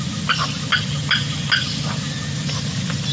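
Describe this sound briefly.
Outdoor wildlife ambience from a live bush camera.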